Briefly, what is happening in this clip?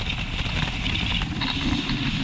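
Cherokee 80 motor yacht running at speed.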